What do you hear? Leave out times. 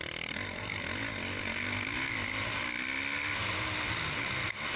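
Motocross bike engine on the track, revving up through the gears and dropping back again and again, with a heavy wind rush over the bike-mounted microphone.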